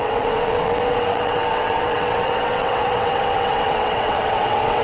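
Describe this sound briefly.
Porsche 993 RS air-cooled flat-six under full throttle, heard loud from inside the cabin.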